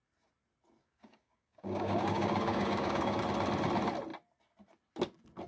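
Sewing machine running in one short burst of stitching, starting about one and a half seconds in and stopping about two and a half seconds later, followed by a few light clicks.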